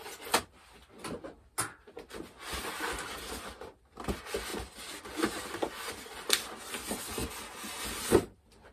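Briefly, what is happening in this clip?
A cardboard model-aircraft box being handled and its printed outer box slid up off a white foam inner box: rubbing and scraping, with a few sharp knocks.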